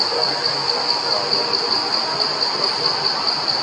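Insect chorus in the forest: a steady, high-pitched trill with a fast, regular pulsing.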